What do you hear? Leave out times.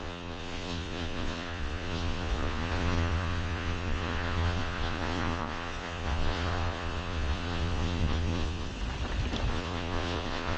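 Mountain bike ridden over rough dirt trail: wind rushing over the microphone with a steady rumble, and the bike rattling and knocking over bumps all the way through.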